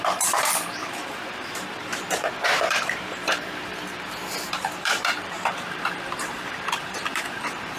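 Hands handling cordless power tools, including a Hitachi 18V circular saw, on a hard floor: irregular clatter and clicks of hard plastic and metal knocking together, in a few short clusters.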